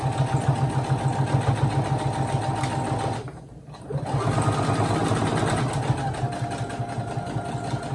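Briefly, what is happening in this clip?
Brother SE1900 sewing machine running at a steady stitching pace, top stitching close to the edge of fabric.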